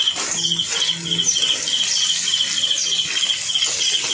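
Metal mesh strainer scraping and scooping chicken pieces in a wok of frying oil. An insect chirps alongside in short pulsed trills about twice a second.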